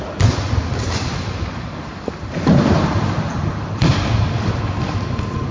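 Three sharp thuds of a volleyball being struck and bouncing on the gym court: about half a second in, near the middle, and about four seconds in. Each is followed by a short echo of the hall.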